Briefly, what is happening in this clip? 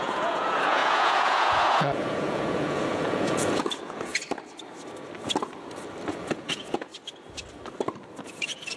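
Tennis rallies on an indoor hard court: rackets striking the ball again and again, in sharp separate hits, between points.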